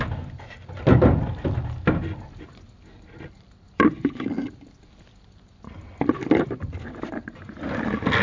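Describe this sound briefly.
Intermittent rustling and knocks from hands gathering eggs in a straw-lined wooden nest box, in several short bursts.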